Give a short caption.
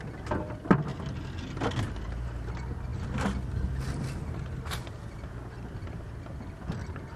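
Open safari vehicle crawling off-road through thick dry bush: a low engine hum under frequent short cracks, snaps and knocks from branches and bodywork.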